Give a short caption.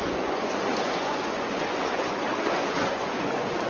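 Shallow Virgin River running over stones and riffles: a steady, even rush of water.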